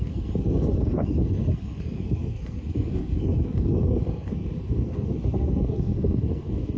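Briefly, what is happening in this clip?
Wind buffeting the microphone outdoors.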